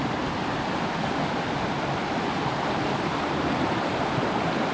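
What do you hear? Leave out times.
A river rushing steadily, growing gradually louder.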